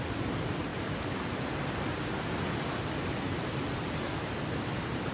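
Turbulent water rushing out of a dam's sluice gates and churning past a concrete wall: a steady, unbroken rush, deepest and strongest in the low range.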